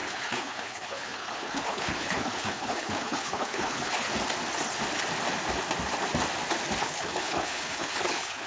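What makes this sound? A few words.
splashing water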